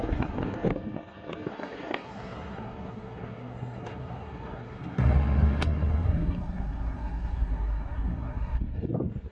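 Inside a moving taxi's cabin: a low, steady rumble of engine and road noise that comes in suddenly about five seconds in. Before that there is lighter street noise with scattered clicks.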